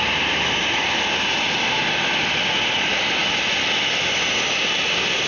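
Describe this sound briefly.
Business jet engines.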